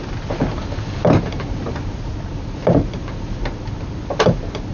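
An old wooden table knocking three times, about a second and a half apart, with a few fainter taps between. This is table-turning: the table is counting out a yes-or-no or number answer, here three knocks for three years.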